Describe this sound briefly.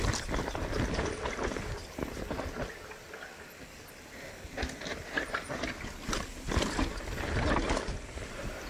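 Mountain bike descending a trail: tyres on dirt and roots, with the chain and frame rattling and knocking over bumps.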